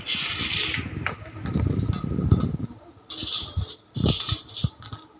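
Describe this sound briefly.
Fried puti fish pieces being dropped by hand from a brass plate into a steel pan of gravy, with several short spells of light metallic clinking and rattling and a few sharp clicks.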